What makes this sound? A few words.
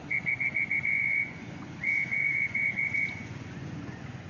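street traffic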